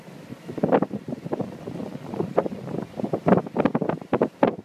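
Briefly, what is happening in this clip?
Wind buffeting the microphone in gusts.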